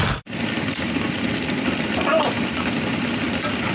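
Soup being stirred with a metal ladle in an enamelled cast-iron pot: a low steady simmering hiss with a few light clicks of the ladle against the pot, one about a second in and another near the end.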